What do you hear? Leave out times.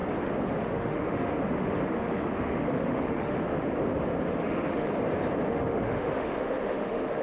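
Steam locomotive hauling a train across a long steel railway bridge: an even rumbling noise of the train that grows steadily louder as it draws nearer.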